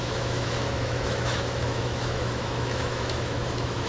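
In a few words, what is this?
water tap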